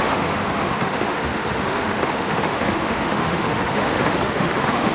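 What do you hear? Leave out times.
Heavy rain falling steadily, heard from under a camp tarp, with rain pattering on the tarp and the surrounding grass.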